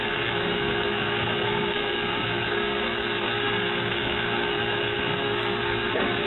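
Steady electrical hum over a faint hiss: room tone picked up by the recording. A single brief soft click comes about six seconds in.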